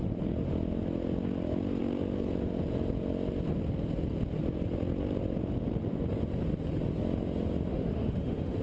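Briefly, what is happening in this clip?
Dirt bike engine running under throttle while riding a sandy trail, its pitch wavering up and down as the throttle changes.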